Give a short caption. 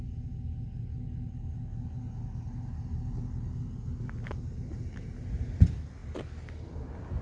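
Steady low road and engine rumble of a pickup truck driving, heard from inside the cab.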